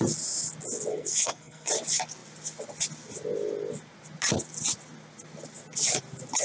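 Stack of baseball cards handled by hands in disposable rubber gloves, cards slid and flicked one off the front of the stack to the back: a string of short snaps, rubs and papery swishes. Two sharper snaps stand out, about a third of half a second in and a little past halfway.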